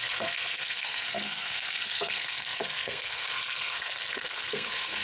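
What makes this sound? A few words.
frying onions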